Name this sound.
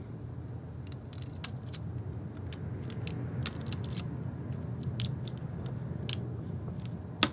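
handling noise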